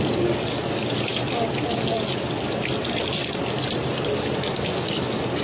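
Water running steadily from a bathroom tap into a washbasin, splashing unevenly as two children rinse soapy hands under the stream.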